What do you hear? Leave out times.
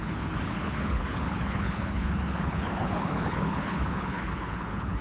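Road traffic on a busy street: a steady rush of tyres and engines.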